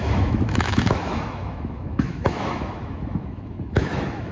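Aerial fireworks bursting: about five sharp bangs, the loudest just after the start, with crackling between them.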